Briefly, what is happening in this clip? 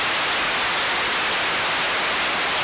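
Loud, steady television static: the hiss of an untuned analog TV.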